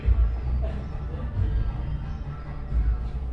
Centre Pompidou, Paris. Paris-Delhi-Bombay...
A soundwalk around the Paris-Delhi-Bombay... exhibition. Part 2
Paris, France